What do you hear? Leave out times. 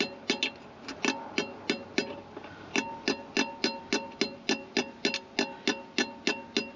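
Hammer tapping steel, driving out the split pin that holds the excavator thumb cylinder's pin.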